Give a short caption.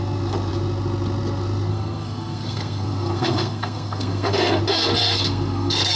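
JCB 3DX backhoe loader's diesel engine running steadily as the backhoe works.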